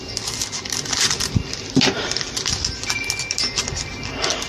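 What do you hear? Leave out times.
Foil wrapper of a Pokémon Detective Pikachu booster pack crinkling and tearing as it is opened by hand.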